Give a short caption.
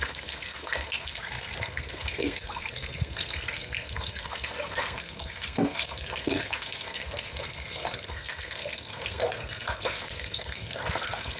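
Hands mixing and kneading flour dough in a stainless steel bowl.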